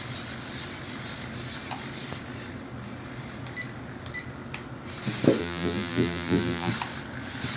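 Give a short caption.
Capers II hexapod robot walking quickly on carpet: its servos buzz and its feet brush and scrape the carpet.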